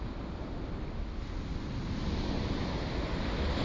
Sound of the waves, traffic sound, Close to the wave
Binaural recordings, Sony PCM D100+ Soundman OKM II